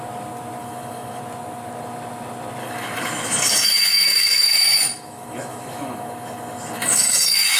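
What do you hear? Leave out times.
Bench drill press motor running steadily while the bit enlarges a pre-drilled hole in a forged iron bar.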